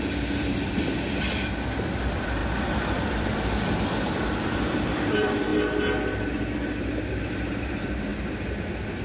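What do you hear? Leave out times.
Norfolk Southern GE diesel-electric freight locomotives passing close by, their engines running with a steady low drone over the sound of wheels on the rails.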